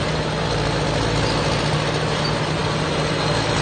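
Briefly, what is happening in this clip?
Four-cylinder Cat diesel engine of a Cat 955 crawler track loader running steadily as the machine is worked.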